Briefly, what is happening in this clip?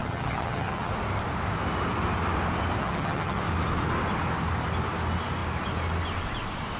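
Backyard ambience while a compound bow is held at full draw.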